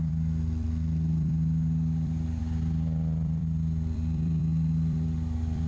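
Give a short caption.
Turboprop airliner's engine and propeller droning steadily, heard inside the cabin.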